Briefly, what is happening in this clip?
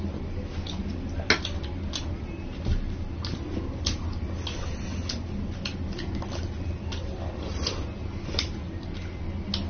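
Close-up eating sounds of people eating pork curry and rice by hand: chewing, with irregular sharp mouth smacks and clicks. A faint steady low hum runs underneath.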